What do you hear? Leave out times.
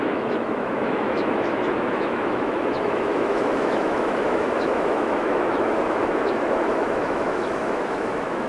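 Jet airliner passing.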